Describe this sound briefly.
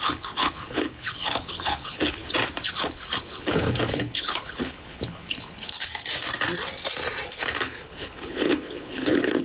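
Hard ice being chewed close to the microphone.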